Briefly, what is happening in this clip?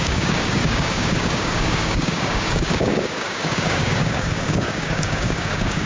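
Car driving at a steady pace, its engine hum and wind and road noise heard from inside the cabin.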